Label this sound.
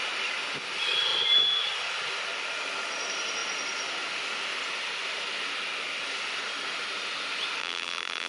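train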